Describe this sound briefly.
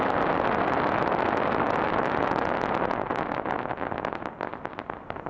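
An 8-inch (200 mm) gold crackling willow display shell bursting with a deep boom.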